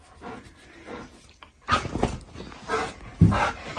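Bernese mountain dog panting in short huffs, about two a second, starting about two seconds in.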